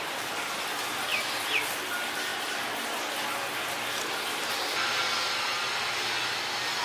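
A steady hiss of background noise, with two short bird chirps about one and one and a half seconds in.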